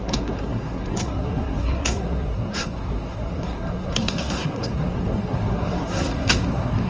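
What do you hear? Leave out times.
Cooked crab being pulled apart by hand and eaten: irregular sharp clicks and cracks of shell breaking, with chewing, over a steady low rumble.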